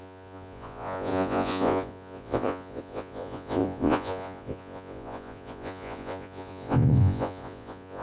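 A man eating gochujang stew with meat close to the microphone: a short slurp from the spoon about one and a half seconds in, then chewing with small scattered mouth clicks, and a short low voiced 'mm' about seven seconds in, the loudest sound.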